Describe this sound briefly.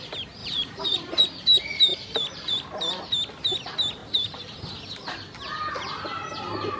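Ducklings peeping: a steady stream of short, high, downward-sliding peeps from several birds at once.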